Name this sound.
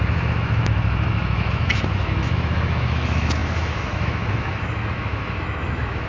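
traffic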